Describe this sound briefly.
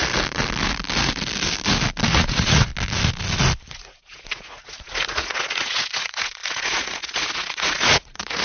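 Velcro (hook-and-loop fastener) being peeled apart by hand in long, loud crackling rips, one after another with brief pauses between pulls.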